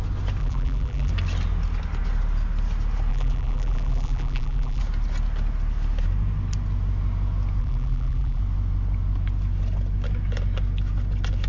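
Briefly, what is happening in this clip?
Jeep Grand Cherokee SRT's V8 running at low speed, heard from inside the cabin as a steady low drone.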